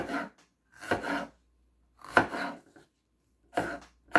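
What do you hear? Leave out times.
Kitchen knife slicing a red bell pepper on a wooden cutting board.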